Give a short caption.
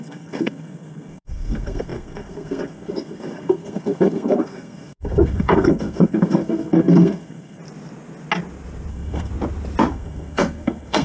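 Irregular clicks, knocks and rattles of hand tools and metal parts being handled while a lawnmower's rear wheel and drive hub are reassembled.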